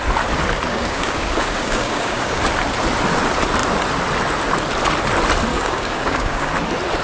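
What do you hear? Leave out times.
Shallow surf lapping and sloshing around someone wading through ankle-deep Gulf water, with scattered small splashes.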